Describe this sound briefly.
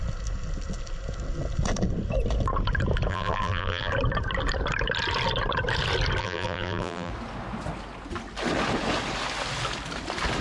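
Underwater sound picked up by a camera in its housing on a spearfishing dive.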